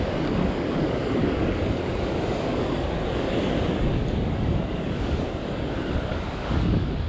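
Rough ocean surf breaking and washing over a rock shelf, a steady rushing roar, with wind buffeting the microphone.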